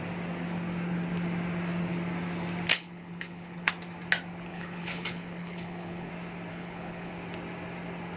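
Wall light switches clicking four times over a steady low electrical hum. The hum drops in level at the first click. The last click, near the end, switches on the ceiling spotlights.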